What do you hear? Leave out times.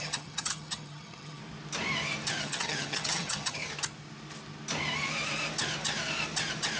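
Streamliner C-16's inline sixteen-cylinder engine, built from two Buick straight-eights joined end to end, being started: it cranks and fires raggedly with two short pauses.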